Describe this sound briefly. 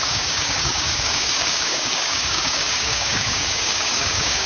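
Thin waterfall splashing down a rock face in a steady rush of water, with gusts of wind buffeting the microphone.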